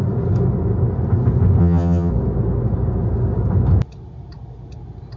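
Car cabin noise while driving, a loud steady low road rumble. About four seconds in it cuts abruptly to the quieter hum of the car waiting at a red light, with the turn indicator ticking steadily, about two to three clicks a second.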